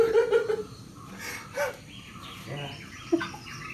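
Birds chirping in short calls, with a sharp knock right at the start followed by a brief pitched call.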